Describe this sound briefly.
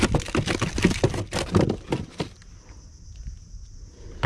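Close rustling and knocks of handling in a small wooden boat while a small caught fish and fishing pliers are worked.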